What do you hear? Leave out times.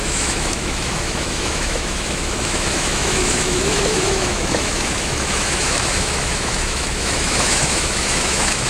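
Steady rushing and hissing of turbulent tidal-rip water where two tidal currents collide, with wind buffeting the microphone.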